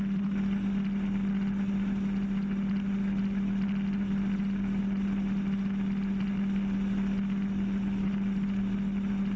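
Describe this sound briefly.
RIB's engine running steadily at low speed under way, a constant hum with the hiss of water along the hull.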